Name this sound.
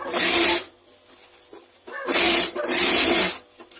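sewing machine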